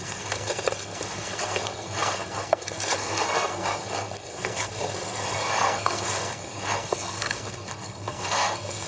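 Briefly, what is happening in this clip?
Hands crushing moulded blocks of dry stony sand: gritty crunching and crackling as the blocks break, with loose grit pouring down through the fingers onto the pile.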